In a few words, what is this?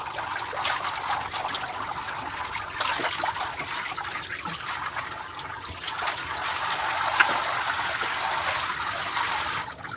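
shower spray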